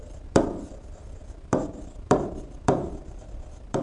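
Pen tapping and scraping on the glass screen of an interactive whiteboard while a word is written: five sharp taps at uneven intervals, each trailing off in a short scratch.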